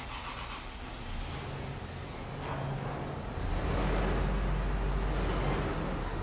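Toyota Land Cruiser's V6 petrol engine idling, a steady low hum inside the steel container that grows louder about three and a half seconds in.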